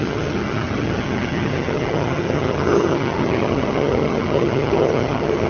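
Alstom R160A subway car running through a tunnel, heard from inside the car: steady wheel and track noise with a low hum from the traction motors. There is a brief brighter screech about halfway through.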